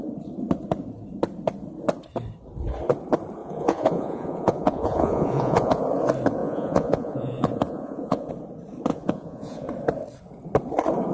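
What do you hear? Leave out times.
Hard wheels rolling over pavement: a steady rumble with frequent sharp clicks, dipping briefly a few times.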